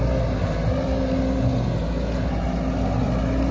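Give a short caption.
A vehicle's engine running on a rough off-road track, a steady low drone.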